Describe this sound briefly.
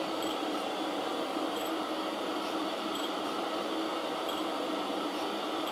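Surface grinder running steadily, its wheel spinning over the table, during a light dry pass to clean up the top edges of steel blocks clamped on the magnetic chuck.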